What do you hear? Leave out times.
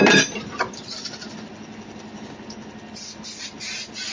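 Hand scraping and rubbing on the surface of a 3D printer's heated print bed to clean it.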